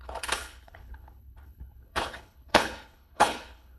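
A 15-round foam-dart magazine being pushed up into the magwell of a Dart Zone Pro MK4 blaster: four sharp plastic clacks, the last three about two-thirds of a second apart.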